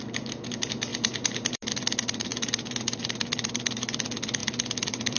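Plastic toy figure's ratchet mechanism being worked by hand: rapid, even clicking, about ten clicks a second, with a brief break about one and a half seconds in.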